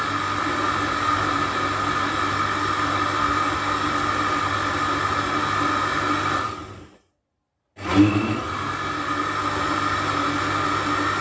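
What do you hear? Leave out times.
Electric countertop blender running, its motor humming steadily as it blends a strawberry milkshake.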